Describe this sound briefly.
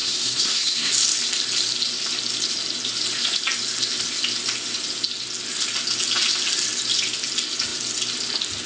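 Italian sausages sizzling in a frying pan: a steady hiss with faint crackles, over a steady low hum.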